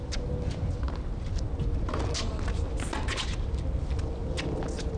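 Tennis ball and racket on a hard court: a few faint taps as the ball is bounced before the serve, then one sharp racket strike on the serve about three seconds in, over a steady low arena hum.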